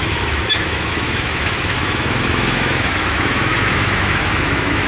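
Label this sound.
traffic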